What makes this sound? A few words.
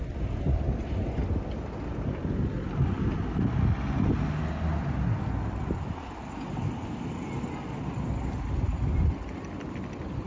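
wind noise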